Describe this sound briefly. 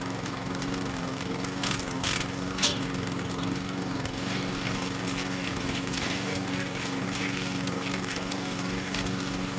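Small electric motor of a miniature model grain mill running with a steady hum, driving the mill through rubber-band belts as it grinds soybeans into flour, with a few ticks and crackles.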